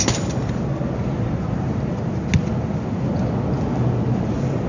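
Steady rumble of road traffic, with a sharp knock about two and a half seconds in.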